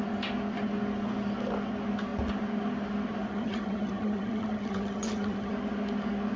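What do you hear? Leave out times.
MIG welder tack-welding a steel tab onto a bumper bracket.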